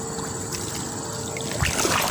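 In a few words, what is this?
footsteps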